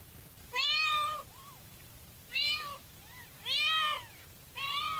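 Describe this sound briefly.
Ten-day-old kitten mewing repeatedly.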